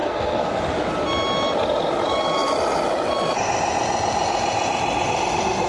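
Reversing beeper of a radio-controlled model truck: three short beeps about a second apart over steady running noise, then a steady pitched hum sets in about halfway through.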